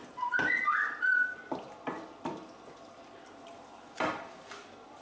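Wooden spoon stirring a frying pan of minced meat in tomato sauce, knocking sharply against the pan about seven times, the loudest knock about four seconds in. About half a second in, a brief whistle-like tone steps up and down for about a second.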